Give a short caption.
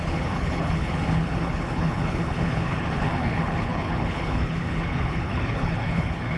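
Steady, loud rumble of jet engines from a four-engine Boeing 747-400 taxiing at low power across the airfield, with no breaks or sharp events.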